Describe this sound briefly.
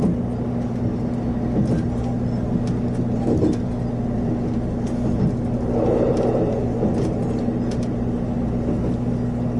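JR Kyushu 783 series electric train running at speed, heard from inside the driver's cab: a steady hum under the running noise.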